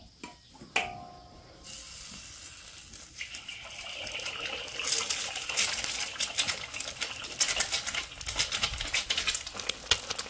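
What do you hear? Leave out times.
Egg frying in hot oil in a wok, sizzling and crackling.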